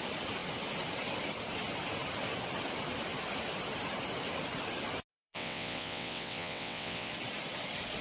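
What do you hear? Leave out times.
Stream water rushing.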